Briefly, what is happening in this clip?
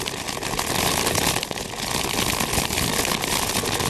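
An M365-type electric kick scooter ridden at speed up a steep hill over rough tarmac: steady wind buffeting on the microphone mixed with tyre and road noise, broken by frequent jolts and rattles.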